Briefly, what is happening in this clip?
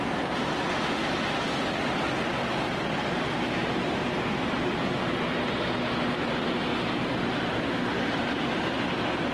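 Steady rush of wind and churning sea water from ships moving at speed.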